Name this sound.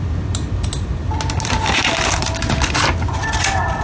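clicks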